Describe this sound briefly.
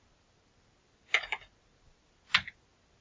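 Computer mouse and keyboard clicks.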